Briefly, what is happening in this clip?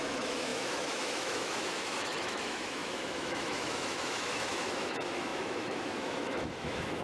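Freight train of tank wagons rolling past at close range: a steady, loud rumble of wheels on the rails.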